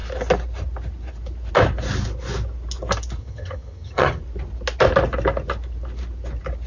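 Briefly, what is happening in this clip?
Scattered metallic clicks and knocks of hand tools and small screws against a Ford alternator's housing and the workbench as screws are fitted into the brush holder.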